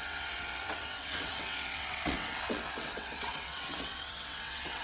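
Corded electric dog-grooming clippers running steadily with a low hum while clipping a dog's long coat, with a few faint taps.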